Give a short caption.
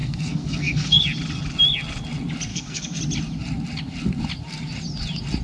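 Spinning reel being cranked on the retrieve, a steady low whirr with fine ticking.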